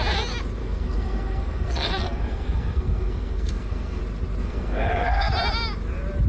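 Goats and sheep of a running herd bleating: about four separate calls, the longest and wavering about four and a half seconds in. A steady low rumble lies underneath, with a couple of low thumps in the second half.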